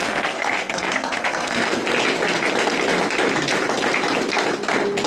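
Audience applauding, many people clapping their hands together.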